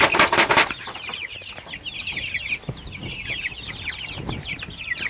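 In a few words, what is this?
chickens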